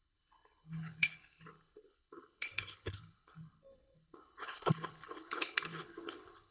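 A metal spoon scraping and tapping a small glass bowl as gram flour is emptied out of it into a mixing bowl: irregular clinks and scrapes, starting about half a second in.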